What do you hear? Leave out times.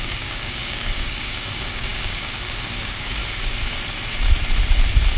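765 kV overhead transmission line and its insulators hissing steadily from corona discharge.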